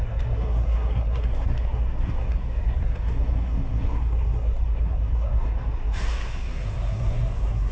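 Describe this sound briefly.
Double-decker bus heard from on board while under way.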